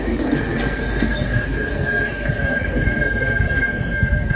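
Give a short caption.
Steel passenger cars rolling past over the rails.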